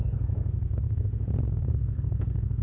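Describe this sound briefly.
Yamaha MT-07 (FZ-07) 689 cc parallel-twin engine idling steadily, recorded raw without wind noise.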